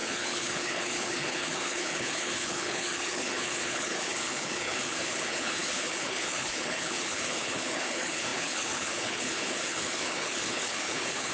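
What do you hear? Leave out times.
Kase Equipment nine-colour dry offset cup and pail printing machine running: a steady, dense mechanical noise with hiss.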